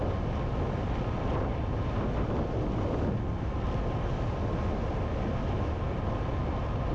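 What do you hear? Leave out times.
Steady rush of riding a bicycle through city traffic: wind on the microphone, with passing road vehicles.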